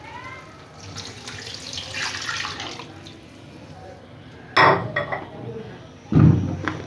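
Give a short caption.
Liquid poured into a metal kadai in two long pours, first the coconut milk onto the cooked-down masala.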